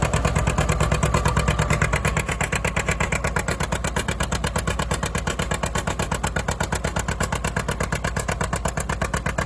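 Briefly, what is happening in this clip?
The two-cylinder engine of a 1959 John Deere 630 tractor is working under full load while pulling a weight-transfer sled, popping in an even, rhythmic beat.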